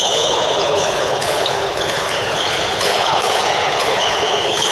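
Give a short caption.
Racket strikes on shuttlecocks, sharp clicks at irregular intervals, from several badminton courts, over a steady murmur of voices echoing in a large sports hall.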